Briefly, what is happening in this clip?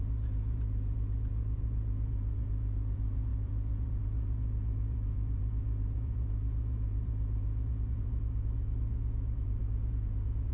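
Large truck's diesel engine running steadily, a deep even drone heard from inside the cab.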